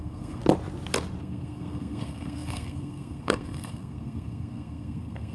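A softball smacking into a catcher's mitt just under half a second in, followed by two more sharp knocks, one close after and one about three seconds in.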